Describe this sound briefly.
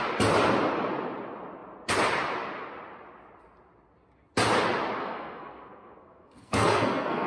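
Gunshots echoing in an indoor shooting range, fired in nearby lanes, with about six sharp reports each trailing a long reverberant decay.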